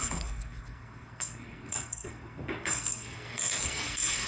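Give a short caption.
A small bell on a cat's feather wand toy jingling in irregular bursts as the toy is waved about and batted at.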